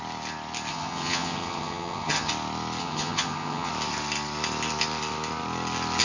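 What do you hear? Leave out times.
Backpack brush cutter's small engine running while cutting thick grass.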